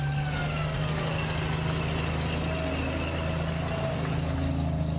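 Engine of a World War II US Army truck running steadily at low speed as it passes close by, a loud even low hum.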